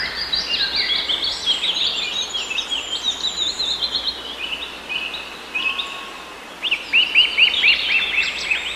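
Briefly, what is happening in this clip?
Many small birds chirping and chattering at once.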